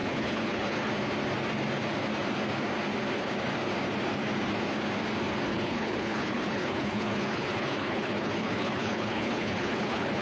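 Several structural-drying air movers (snail-shell carpet blowers) and drying units running together, a loud, steady rush of air over a low motor hum, as they dry out a flood-damaged room.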